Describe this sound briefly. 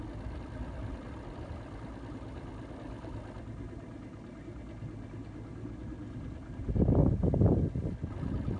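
Boat motor idling steadily with a low rumble.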